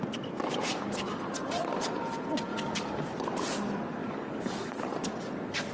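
Tennis rally on an indoor hard court: sharp, irregular pops of racket strikes and ball bounces, with players' shoes scuffing and squeaking on the court.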